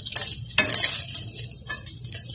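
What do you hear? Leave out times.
Bacon sizzling and crackling in hot fat in a frying pan, with scattered light clicks of tongs against the pan as the strips are lifted out.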